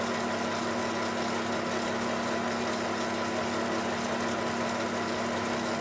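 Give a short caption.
Small metal bench lathe running steadily with its chuck spinning at about 560 rpm: a constant hum with several held tones that does not change.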